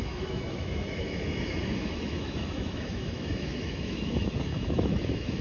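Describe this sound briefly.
Container freight train's wagons rolling past close by: a steady rumble of wheels on rail.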